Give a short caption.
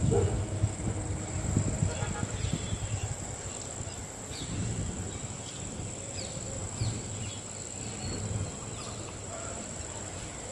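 Rural outdoor ambience: a steady high-pitched insect drone, with scattered short bird calls.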